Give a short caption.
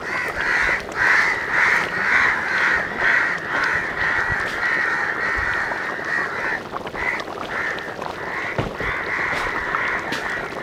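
Birds calling in short clusters of quick calls.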